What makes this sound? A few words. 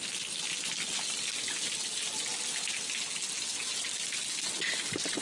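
boat hatch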